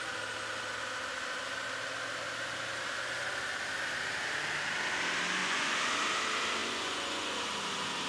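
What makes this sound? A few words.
diesel engine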